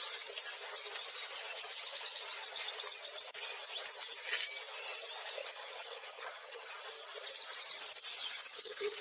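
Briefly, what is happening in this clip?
Nature soundscape of insects trilling steadily at a high pitch, with small birds chirping in short rising and falling calls.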